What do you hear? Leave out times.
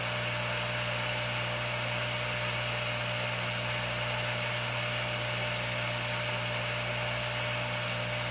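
Hot air rework station blowing steadily, a constant low hum under an even airy hiss, as it heats an old digitizer FPC connector to melt its solder for removal.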